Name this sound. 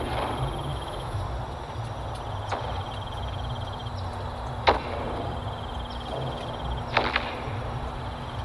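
crickets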